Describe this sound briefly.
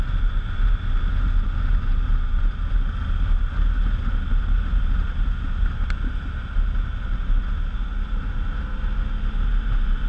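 Triumph Tiger Explorer XC's three-cylinder engine running at riding speed.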